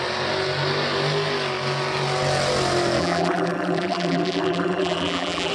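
Two drag-racing cars' engines launching off the line at full throttle and accelerating down the strip, their pitch holding high with small steps as they pull away.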